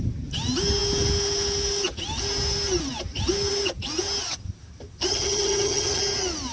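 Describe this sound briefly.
Cordless drill-driver running in about seven short bursts, each a steady whine that drops in pitch as the trigger is let go, as it drives fasteners along the edge of a lane gutter.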